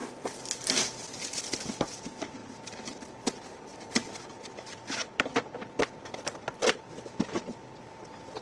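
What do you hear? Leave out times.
A cardboard box being cut open with a utility knife and a small metal card tin slid out of it and set down on a wooden desk: irregular clicks, scrapes and crackles of cardboard and metal being handled.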